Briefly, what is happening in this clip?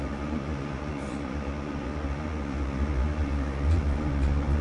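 Sheffield Supertram tram running along its line, heard from inside the car.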